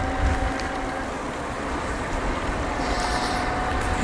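Wind buffeting a handlebar-mounted microphone and tyres rolling on tarmac as an e-bike rides along at moderate speed. The sound is a steady, even rush with a faint steady hum underneath.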